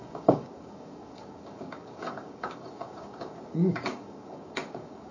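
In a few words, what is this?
hand tools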